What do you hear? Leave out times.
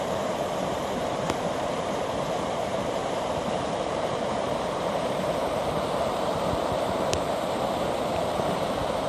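River water rushing steadily as it tumbles over a series of low drops into churning white water.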